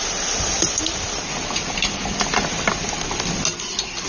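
Hot oil sizzling in a steel karai, with scattered sharp clicks and taps of a slotted steel spoon against the pan as fried semolina pitha are lifted out.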